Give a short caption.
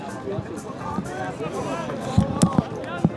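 Voices of players and spectators chattering at a sports field.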